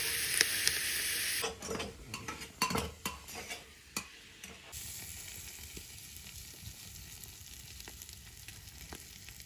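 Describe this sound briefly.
Onion and minced meat frying in a metal pot on a stove, stirred with a spoon that clicks and scrapes against the pot.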